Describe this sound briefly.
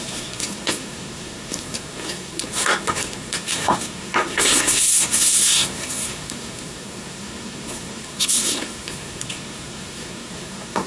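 Cardstock being folded along its score lines and the creases pressed flat by hand: paper rubbing and rustling against the mat, with scattered light taps and clicks.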